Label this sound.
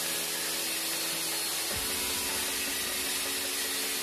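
circular saw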